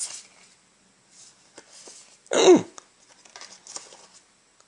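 Trading cards being flicked and slid through by hand, faint rustles and ticks of card on card. About two and a half seconds in, a short voiced sound from the man, falling in pitch, like a hum or throat-clearing grunt, is the loudest thing.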